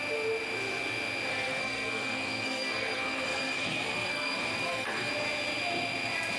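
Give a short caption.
Industrial machine for making 5-litre plastic containers running steadily.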